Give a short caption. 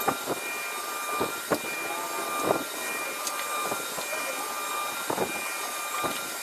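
A steady machine-like hum with a few faint high tones held throughout, over which come scattered soft knocks and scrapes as a paintbrush is worked along the wooden frame.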